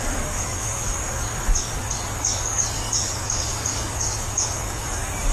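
A songbird singing a quick run of about nine short, high notes, each falling in pitch, over a steady faint high hiss, with a few low bumps.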